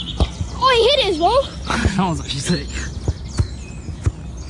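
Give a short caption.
Shouting voices, too far off to make out words, and several sharp thumps at irregular intervals.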